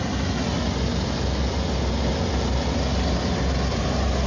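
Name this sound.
combine harvester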